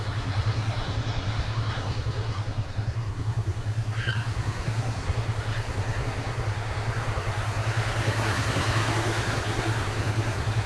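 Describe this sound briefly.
Recorded ocean surf washing in and drawing back in slow swells, over a steady low hum. A few faint, short high calls sound now and then.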